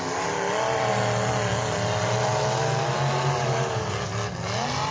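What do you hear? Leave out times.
V8 demolition derby cars' engines running hard on a dirt track, their pitch rising and falling again and again as they rev and back off.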